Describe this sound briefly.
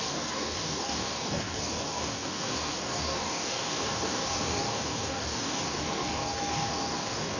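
Steady rushing background noise with a few faint, steady whining tones and no distinct events.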